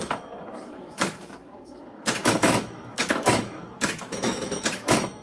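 Electromechanical clatter of a 1953 Williams Times Square woodrail pinball machine in play: sharp clacks from its bumpers, flippers and scoring mechanisms, some with a brief metallic ring, coming in irregular bursts.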